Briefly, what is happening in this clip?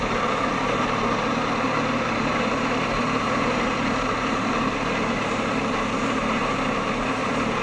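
Personal watercraft engine and jet pump powering a Flyboard through its hose.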